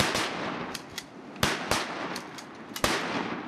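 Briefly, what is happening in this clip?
Rapid, irregular gunfire from two shooters firing together, a 7.62×39 mm SKS semi-automatic rifle and a 12-gauge Remington 870 pump shotgun: more than a dozen sharp shots, sometimes in close pairs, each with a short echo.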